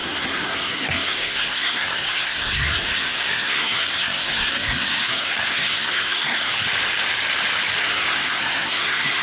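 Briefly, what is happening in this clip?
Pike fish cutlets sizzling in hot oil in a frying pan, a steady crackling hiss.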